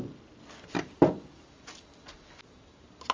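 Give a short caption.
Scattered light knocks and clinks of small metal objects being picked up and set down on a workbench, including an aluminium mould with copper commutator pieces.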